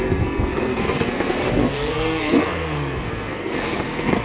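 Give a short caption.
Freestyle motocross dirt bike engine revving, its pitch rising and falling again and again as the throttle is opened and closed on the ramps and jumps.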